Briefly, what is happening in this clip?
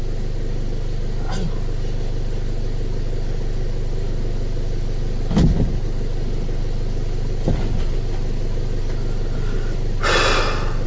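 Car engine idling steadily with a low hum.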